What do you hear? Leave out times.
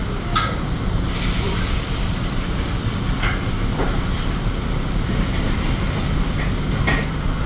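Restaurant kitchen line during service: a steady sizzling hiss of food cooking on the range over the steady hum of the exhaust hood, broken by a few short clinks and knocks of pans and utensils.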